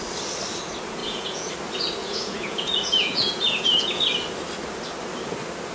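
Honeybees humming faintly from an open top-bar hive, with a run of short, high bird chirps in the middle.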